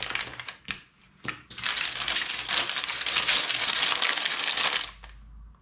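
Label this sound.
plastic bag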